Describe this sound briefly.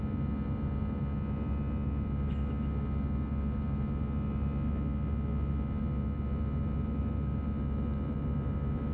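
Steady cabin noise inside an Airbus A320 in its climb after takeoff: a deep, even rumble of engines and airflow with several steady hums and a thin steady tone above them.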